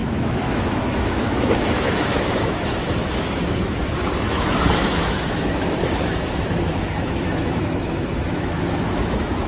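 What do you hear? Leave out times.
Small sea waves washing and sloshing against seaweed-covered rocks at the shore, with wind rumbling on the microphone.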